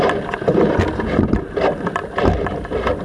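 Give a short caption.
Sailing yacht under way: a continuous rush of wind and water past the hull, with many short clicks and knocks from gear and crew on deck.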